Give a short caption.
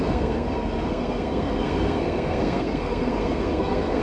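Covered hopper cars of a freight sand train rolling past: a steady rumble of steel wheels on the rails, with a steady high-pitched squeal of the wheels over it.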